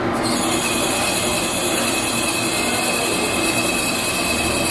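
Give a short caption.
Metal lathe running steadily while turning a fountain nozzle.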